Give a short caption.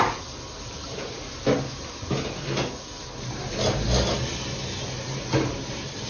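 Wooden chopsticks clicking and scraping against a ceramic rice bowl and small dishes during a meal.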